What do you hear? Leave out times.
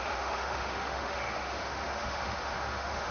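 Open-air background noise.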